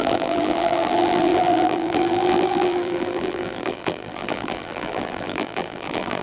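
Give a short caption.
A red Meitetsu electric train passes close by with wheels clattering over the rail joints, its motor whine rising in pitch as it goes. After a brief cut, a Japanese level-crossing alarm rings steadily.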